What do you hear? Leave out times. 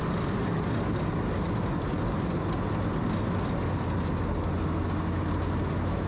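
Continental W670-9A seven-cylinder radial engine of an M3A1 Stuart light tank running steadily under load as the tank drives, heard from the driver's seat.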